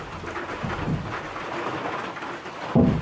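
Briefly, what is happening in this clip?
Rain falling steadily on a metal roof, an even hiss.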